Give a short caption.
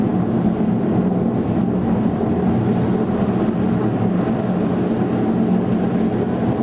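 SR.N4 passenger hovercraft approaching under power: its four gas-turbine-driven propellers and lift fans running loud and steady.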